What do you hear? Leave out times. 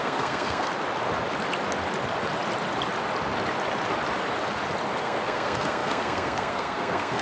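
Flowing water of a mountain river rushing steadily.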